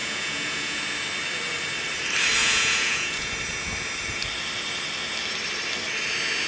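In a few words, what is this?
heat gun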